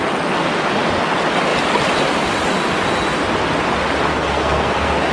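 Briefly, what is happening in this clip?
Steady rush of a shallow river flowing over rocks and riffles.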